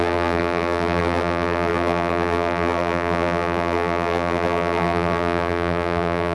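JCB 4DX backhoe loader's diesel engine running steadily as the machine is driven, its note easing slightly about five seconds in.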